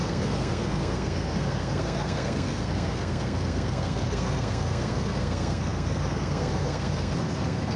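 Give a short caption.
Passenger motor launch under way, its engine running steadily with wind buffeting the microphone.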